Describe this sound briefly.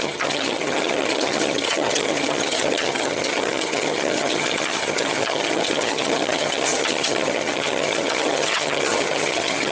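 Hailstones pelting down on a corrugated roof and garden.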